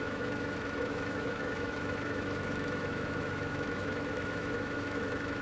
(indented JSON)
{
  "title": "berlin: friedelstraße - the city, the country & me: water pump",
  "date": "2014-02-06 04:14:00",
  "description": "sewer works site, water pump, water flows into a gully\nthe city, the country & me: february 6, 2014",
  "latitude": "52.49",
  "longitude": "13.43",
  "timezone": "Europe/Berlin"
}